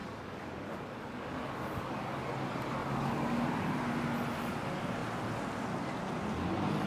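Motor vehicle traffic noise: a broad rushing sound that slowly grows louder, with a steady low engine hum coming and going under it.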